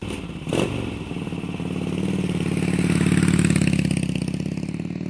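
Motorcycle engine coming in abruptly with a sharp crack about half a second in, then running and revving: it swells louder in the middle and climbs in pitch near the end.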